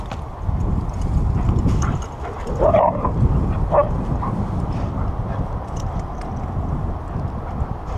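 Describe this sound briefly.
Two huskies playing.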